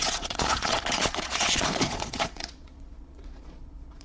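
A trading card pack wrapper being torn open and crinkled by hand: a dense crackling rustle for about two and a half seconds that then stops.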